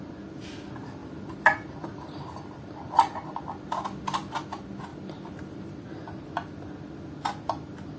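Scattered sharp plastic clicks and taps from a BT-168 PRO battery tester being handled, its spring-loaded slider and case clacking: a single loud click under one and a half seconds in, a quick run of clicks between about two and a half and four and a half seconds in, and a few more near the end.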